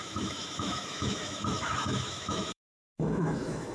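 Rasgullas boiling in sugar syrup in a metal pan: faint, soft bubbling with small irregular pops, broken off by a moment of total silence about three seconds in.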